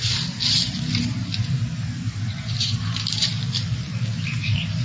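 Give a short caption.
Cat biting and tugging at dry grass stalks, giving irregular crisp crunching and rustling crackles.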